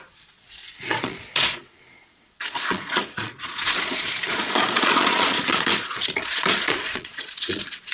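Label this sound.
bubble wrap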